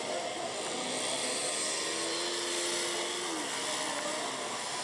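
Several Kawasaki KLX250 single-cylinder military dirt bikes running at low speed, their engine notes overlapping. One engine holds a steady pitch for about a second and a half, then drops away about three and a half seconds in.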